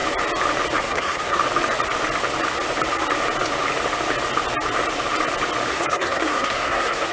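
Pot of water with ham hocks at a rolling boil, a steady bubbling.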